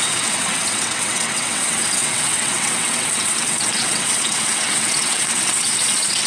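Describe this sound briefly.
Chicken shami kababs sizzling as they shallow-fry in oil on a flat griddle: a steady high hiss.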